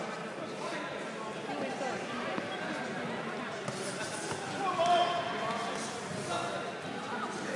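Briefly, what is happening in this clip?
Shouting from spectators and corners over a kickboxing bout in a sports hall, with scattered thuds of gloved punches, kicks and feet on the floor mats.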